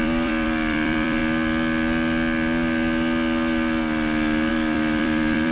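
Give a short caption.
Dirt bike engine running continuously.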